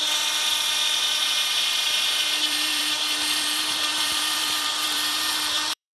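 CNC router spindle running at speed with its end mill cutting into a board: a steady high whine with cutting noise, starting and cutting off suddenly.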